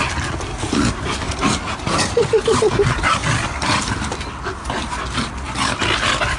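Two chow chows play-fighting, panting and making short dog noises, with a quick string of about five short pitched sounds a little over two seconds in.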